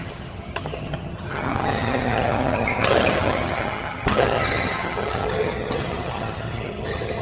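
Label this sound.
badminton racket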